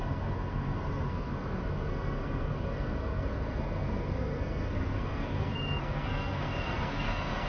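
Steady low vehicle rumble. About two-thirds of the way in, a reversing alarm starts, beeping about twice a second.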